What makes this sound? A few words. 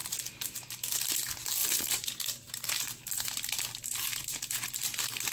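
card pack wrapper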